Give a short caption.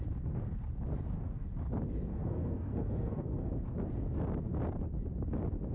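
Wind buffeting a rider-mounted camera's microphone as a horse gallops, with the horse's hoofbeats thudding irregularly underneath.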